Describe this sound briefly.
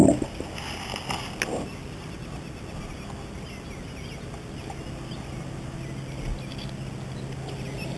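Close handling noise in a kayak.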